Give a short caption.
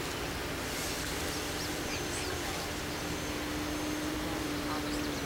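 Radio-controlled Hurricane model airplane's engine running at full throttle on takeoff.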